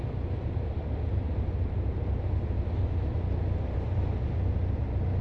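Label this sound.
ferry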